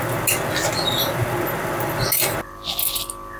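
Flat metal spatula stirring pointed gourd and potato pieces through a milky gravy in a metal kadai: soft scraping, with a couple of sharp clinks against the pan. The sound drops to near silence about two-thirds of the way through.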